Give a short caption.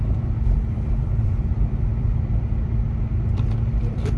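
Steady road and engine rumble heard from inside a Subaru driving at low speed along a slushy, snow-covered street.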